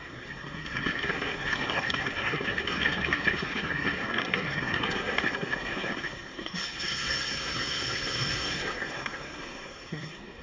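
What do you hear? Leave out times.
Scuba diver breathing through a regulator underwater.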